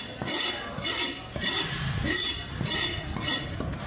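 Heavy cleaver chopping fish on a wooden log chopping block: about seven blows a little over half a second apart, each with a short metallic ring. The chopping stops near the end.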